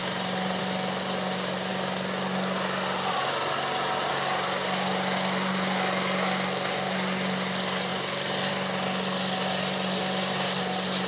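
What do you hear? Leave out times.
Homemade leaf vacuum running steadily: a small engine's constant drone under the rushing hiss of air and leaves drawn up a wide flexible hose.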